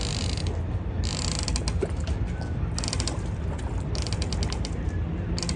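Rapid mechanical clicking in five short bursts, each about half a second long, over a steady low rumble.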